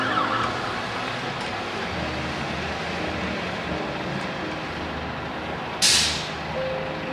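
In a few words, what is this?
siren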